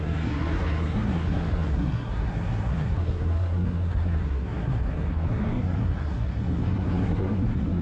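Jet ski engine running steadily at low cruising speed, a constant low hum, with wind buffeting the microphone and water rushing past.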